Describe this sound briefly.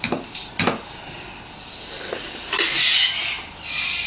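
Plastic drafting instruments handled on a drawing board.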